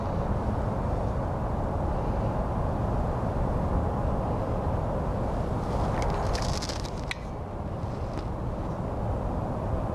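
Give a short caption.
Steady, fairly loud low outdoor rumble throughout.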